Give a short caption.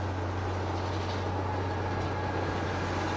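Bulldozer's heavy diesel engine running steadily with a deep hum.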